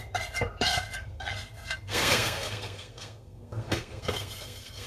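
Kitchen utensils and dishes clinking and scraping a few times, then a short hiss a little after two seconds in and a single knock about four seconds in.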